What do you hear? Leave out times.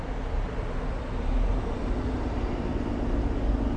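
City street traffic noise, a steady rumble of passing vehicles.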